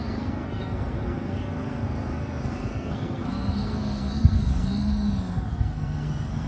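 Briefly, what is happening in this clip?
Radio-controlled Extreme Flight 85-inch MXS aerobatic plane flying on its StinGRX 85 motor and three-blade 24x10 propeller, the propeller's hum rising and falling in pitch as the throttle changes.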